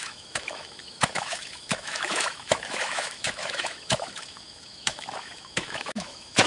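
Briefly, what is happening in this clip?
Shallow muddy water splashing and sloshing in irregular strokes as hands and a wooden stick work in it.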